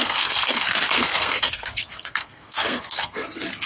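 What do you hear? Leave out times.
Handling and eating at a table: crinkling of plastic snack sachets and chewing, in irregular clusters of small clicks and rustles.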